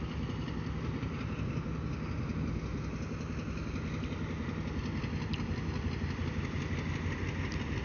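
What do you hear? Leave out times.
Sri Lanka Railways M8 class diesel locomotive's engine running loud and steady as it hauls its train away.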